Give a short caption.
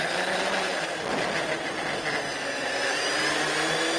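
Drone's electric motors and propellers whining close to the onboard camera, several tones at once that shift in pitch.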